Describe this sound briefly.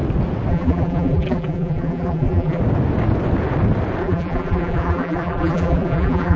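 Steady wind rush buffeting the microphone of a camera on a moving bicycle.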